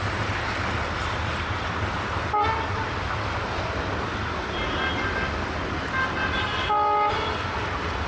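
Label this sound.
diesel locomotive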